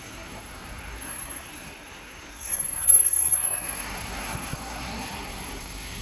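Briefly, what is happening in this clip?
Road traffic.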